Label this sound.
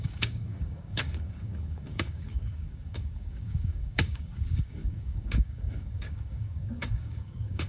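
knocks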